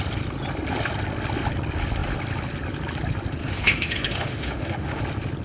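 Shallow muddy water splashing and sloshing as hands grope through it for fish, with a sharper burst of splashing and crackling about four seconds in.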